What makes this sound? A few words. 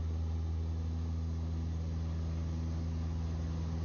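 aircraft engine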